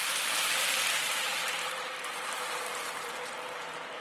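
Vegetable stock poured into a hot pan of butter-toasted brown rice, hissing and sizzling as it hits, loudest at first and slowly dying down.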